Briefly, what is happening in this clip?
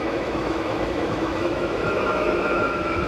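Electric passenger train passing over a level crossing at speed: a steady, loud rush of wheels on rails with a faint whining tone above it.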